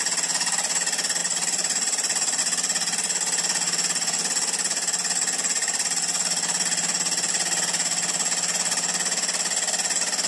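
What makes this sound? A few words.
milling machine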